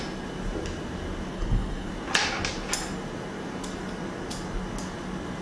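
Light clicks and taps as an aluminium tube and an acrylic panel of a photo light box are handled and fitted together: a couple at the start, a quick run of three about two seconds in, then a few small ticks. Under them runs a steady background hiss and low hum.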